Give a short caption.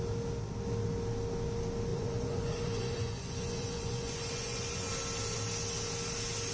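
Bandsaw running with a steady hum.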